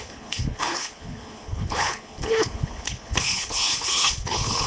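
A few clicks and knocks as a cordless drill is handled, then about three seconds in the National EZ6901 12 V cordless drill's motor starts, stops for a moment and runs on steadily at a constant speed near the end.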